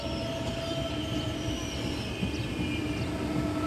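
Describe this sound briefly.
Train running along the railway track.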